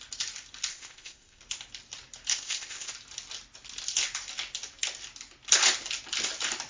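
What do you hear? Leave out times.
Foil trading-card pack crinkling and crackling in the hands as it is worked open, in irregular bursts.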